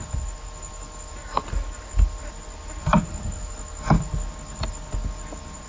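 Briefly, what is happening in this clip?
Computer mouse clicks.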